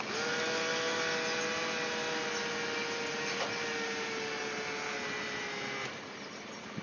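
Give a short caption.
Small DC hobby motors spinning the plastic propellers of a homemade bottle airboat.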